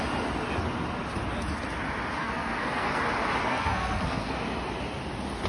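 Metro train running: a steady rumble and rushing noise, swelling slightly in the middle.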